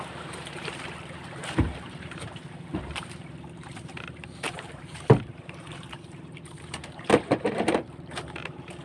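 Steady drone of a small outrigger fishing boat's engine running under way, with water rushing along the hull. A few sharp thumps break through, the loudest about four and a half seconds in and a short cluster near the end.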